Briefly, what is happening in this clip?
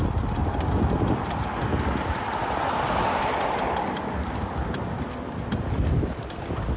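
City street ambience with wind buffeting the microphone.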